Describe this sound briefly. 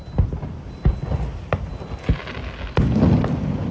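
Aerial fireworks display: a string of sharp bangs at irregular intervals over a low rumble.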